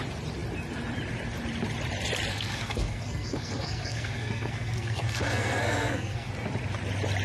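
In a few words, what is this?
kayak paddle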